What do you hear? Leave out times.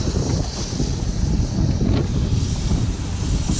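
Narrow-gauge passenger carriages rolling slowly past: a steady low rumble with irregular clicks and knocks from the wheels on the track, and wind buffeting the microphone.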